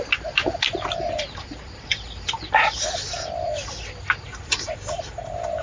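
A dove cooing in a repeated phrase of two short notes followed by a longer one, about every two seconds. There are sharp clicks in the first second and a brief rustle about three seconds in.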